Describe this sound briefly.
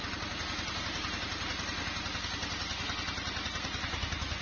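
Sawmill band saw and its drive running steadily, a constant low hum under a broad hiss with no pauses.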